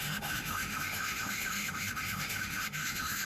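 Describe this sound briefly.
An orange pastel stick scribbling in loops across paper.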